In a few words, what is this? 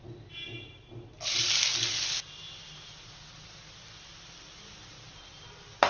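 frying onions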